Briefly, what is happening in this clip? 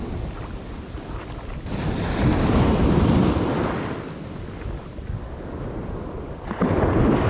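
Ocean surf washing up a sandy beach.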